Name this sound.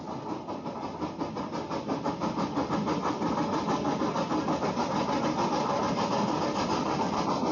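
steam locomotive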